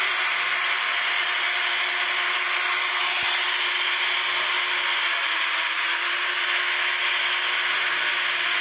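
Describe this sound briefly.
Steady whirring drone of a machine motor, with a faint hum that wavers slightly in pitch.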